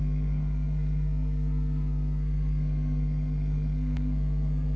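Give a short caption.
Loud, steady electrical hum made of several fixed tones, unchanging throughout.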